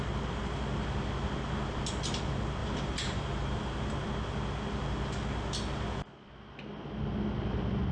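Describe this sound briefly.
Steady mechanical hum in a workshop, with a few light metallic clicks from a bearing-puller tool being handled on a motorcycle engine case.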